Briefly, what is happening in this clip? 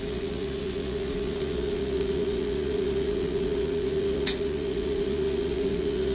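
Launch R1234yf A/C recovery and recharge machine running with a steady, even hum, with a few sharp clicks at separate moments.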